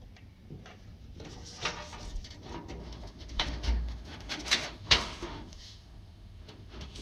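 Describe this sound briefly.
Power-supply cables rustling and plastic connectors clicking and knocking against the steel PC case while the CPU 12 V power cable's connector is fitted to the motherboard.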